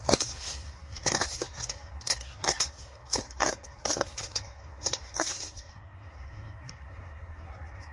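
A quick, irregular run of sharp clicks and taps for about five seconds, then quieter, over a steady low rumble.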